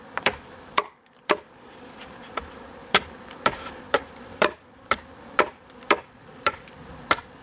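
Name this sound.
knife chopping wood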